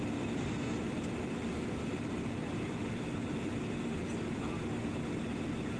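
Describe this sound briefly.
Jet airliner cabin noise in flight: a steady engine drone and airflow roar with a constant low hum, heard from a window seat inside the passenger cabin.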